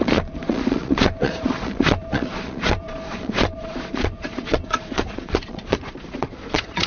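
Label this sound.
hatchet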